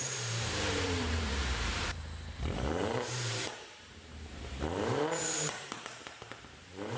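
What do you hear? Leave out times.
Turbocharged 1.6-litre four-cylinder of a 2013 Mini Cooper JCW (R56), running a tuned ECU, downpipe and pop-and-crackle map, blipped repeatedly on the dyno.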